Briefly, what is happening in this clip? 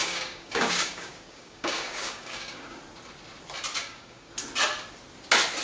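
Steel plastering knife scraping compound against a hard ceiling, in about six short, irregularly spaced scrapes with a light metallic clatter.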